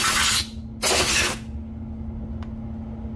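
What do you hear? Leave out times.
Compressed-air blow gun blasting air into a chainsaw's clutch and sprocket housing to blow out built-up grime.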